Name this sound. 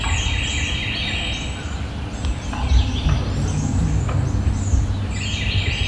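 wild turkey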